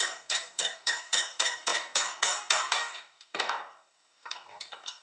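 Hammer blows on a thin steel rod clamped in a bench vise, bending it into an L: quick metal-on-metal strikes about four a second for three seconds, one harder final blow, then a few light taps near the end.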